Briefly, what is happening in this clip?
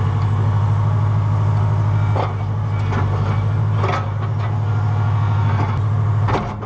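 Excavator engine running steadily under digging load, heard from inside the cab.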